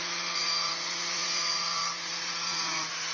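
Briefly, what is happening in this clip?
Makita angle grinder fitted with a King Arthur Lancelot chainsaw-tooth carving disc, running and cutting into wood as it scallops out the back of a wooden leaf.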